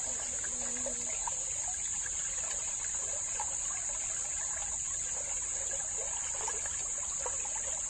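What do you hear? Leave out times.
Shallow stream trickling and babbling over stones, with a steady high-pitched drone of insects over it.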